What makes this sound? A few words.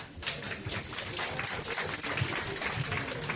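applause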